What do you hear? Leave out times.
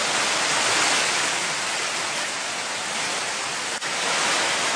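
Steady hiss of background noise with no distinct events.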